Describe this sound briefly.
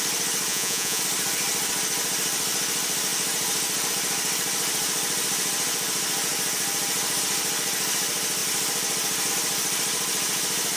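Quincy 325 air compressor running steadily, its belt-driven pump and electric motor making a dense, even mechanical hum.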